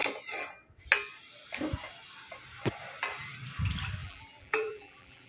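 Stainless steel ladle clinking against steel pans several times as warm milk is scooped and poured into beaten curd, with liquid splashing in between.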